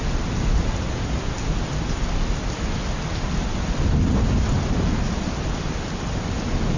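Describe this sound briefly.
Steady rain with thunder: several low rolling rumbles and a few sharp cracks over the hiss of the rain.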